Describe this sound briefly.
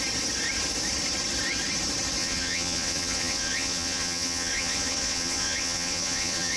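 Cicadas singing, tsukutsukuboshi (Meimuna opalifera) among them.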